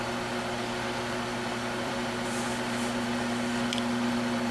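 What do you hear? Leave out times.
Microwave oven running: a steady low hum with several overtones that swells and eases slightly.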